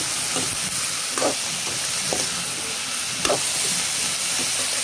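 Bottle gourd peel strips and potato sizzling in hot oil in an iron kadai, stirred with a metal spatula that scrapes and clinks against the pan now and then, loudest about three and a half seconds in.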